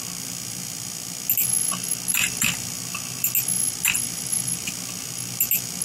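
Scattered sharp clicks of a computer mouse and keyboard, about ten in all, several in quick pairs, the loudest two close together a little past two seconds in, over a faint steady low hum.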